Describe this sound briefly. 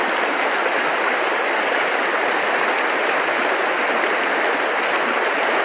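Shallow mountain creek running over a rocky, cobbled bed.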